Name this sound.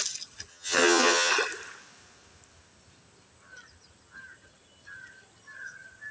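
cast net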